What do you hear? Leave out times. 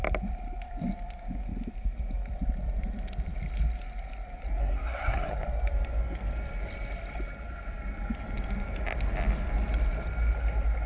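Heard underwater, a steady low rumble of water rushing past a towed camera, with the tow boat's motor coming through the water as a steady whine of several tones.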